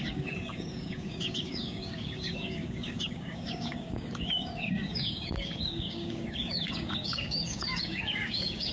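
A flock of parakeets chattering with many short, overlapping high chirps that grow busier in the second half. There is one sharp click about halfway through.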